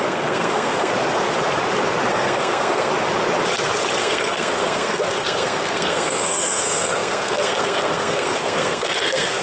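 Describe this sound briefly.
Steady rushing of a river's current over a shallow riffle.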